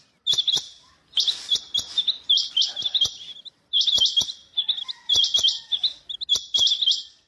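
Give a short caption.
Rain quail calling.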